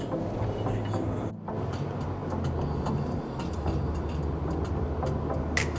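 Motor vehicle running with a steady low engine rumble, broken briefly about one and a half seconds in, and a short sharp sound near the end.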